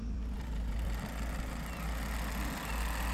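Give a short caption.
Track drive of a 3D-printed RC excavator running, its DC motors turning the plastic tracks through 3D-printed ring ratio difference drive gearboxes: a steady mechanical whir over a low rumble.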